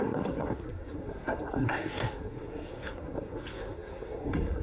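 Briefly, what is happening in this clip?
Chunks of pumpkin tipped from a plastic container into a pot of simmering soup.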